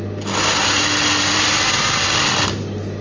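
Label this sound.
sewing machine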